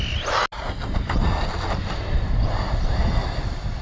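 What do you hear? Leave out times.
Wind rumbling on the microphone, with short bursts of hiss and a brief rising whine from a battery-powered RC truck accelerating across asphalt.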